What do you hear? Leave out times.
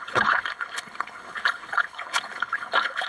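Kayak paddle blades dipping and pulling through the water in steady alternating strokes, with splashing and water slapping along the plastic hull.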